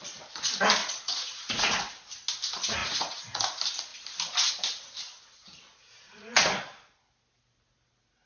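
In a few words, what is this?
dog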